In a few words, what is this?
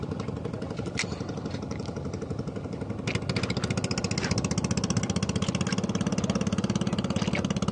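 boat engine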